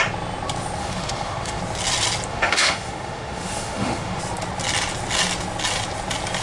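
Dry roasted whole spices, including cinnamon sticks, cardamom pods, cashews and melon seeds, tipped and scraped from a non-stick pan into a steel grinder jar. A rattling, scraping clatter comes in short spells, loudest about two to three seconds in and again around five seconds, over a faint steady hum.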